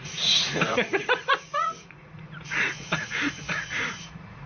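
Steady electric buzz of a tattoo machine, with short voice sounds over it, loudest between one and two seconds in.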